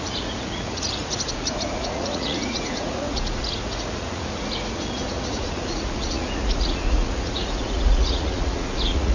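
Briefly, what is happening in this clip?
Outdoor spring birdsong.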